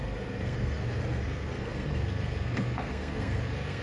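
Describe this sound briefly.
Spaghetti cooking in its sauce in a frying pan, stirred and tossed with nylon-tipped tongs that click against the pan a handful of times, over a steady low hum.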